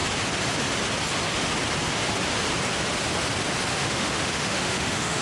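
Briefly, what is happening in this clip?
Waterfall and rapids rushing: a loud, steady, dense wash of falling water.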